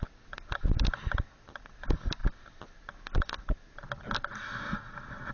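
Riding down through deep snow among bushes, heard on the action camera's own microphone: irregular sharp knocks and thumps of the rider's gear and the camera mount, with snow and branches scraping by.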